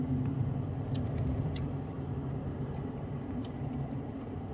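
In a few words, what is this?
car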